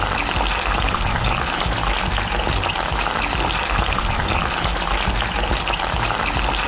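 Curry goat simmering in a frying pan over a gas burner: the thick sauce bubbles and sizzles with a steady crackle of small pops, which stops abruptly at the end.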